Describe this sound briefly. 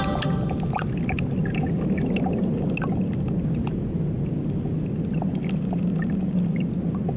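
Underwater sound picked up by a camera on a speargun: a steady low rush of water.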